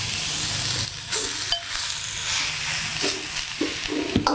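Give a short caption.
Stir-fry sizzling in a stainless steel wok as boiled egg noodles are tipped in from a bowl, with a metal spatula scraping and knocking against the wok a few times.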